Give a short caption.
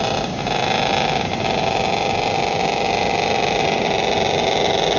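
Radio-controlled three-axle tipper truck driving, its motor and drivetrain running with a steady, slightly wavering whine.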